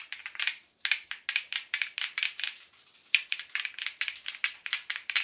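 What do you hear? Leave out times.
Hands massaging a bare forearm and hand.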